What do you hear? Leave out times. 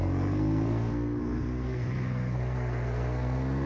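Single-cylinder supermoto motorcycle engine, heard from an onboard camera while riding a circuit. The engine revs up hard and drops back several times, rising through the gears on the straights and falling off into the corners.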